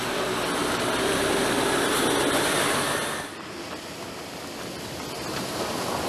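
Mercedes-Benz Arocs 8x8 dump truck's diesel engine running as the truck drives through muddy water, with water splashing and tyre noise. The sound drops suddenly about three and a half seconds in, then builds again as the truck comes on.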